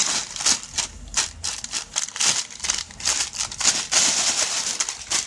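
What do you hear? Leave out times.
Thin plastic shopping bag crinkling and rustling in irregular bursts as a cat shifts and grabs at a toy inside it.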